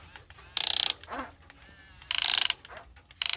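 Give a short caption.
Electric gear motors of a Huina radio-controlled toy excavator whirring in about five short bursts as the boom, arm and bucket are worked.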